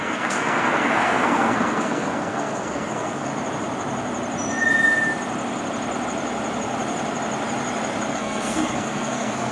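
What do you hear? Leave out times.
A fire engine's diesel engine running as the ladder truck pulls out of the station.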